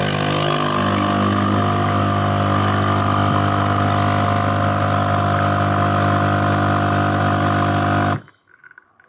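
Krups Nespresso capsule machine's pump humming steadily as it brews an espresso, cutting off sharply near the end when the shot is done.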